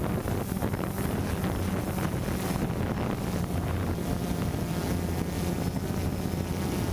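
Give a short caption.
DJI quadcopter's electric motors and propellers buzzing steadily, heard from the camera mounted on the drone itself, with wind on the microphone.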